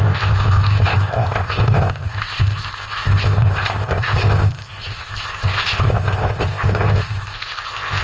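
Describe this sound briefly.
Water rushing and splashing in uneven swells over a steady low rumble.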